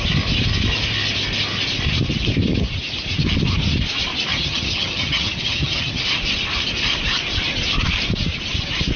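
Constant high chatter of a nesting waterbird colony of egrets and spoonbills, with low rumbling bumps of wind or handling on the microphone several times, the loudest between about two and three and a half seconds in.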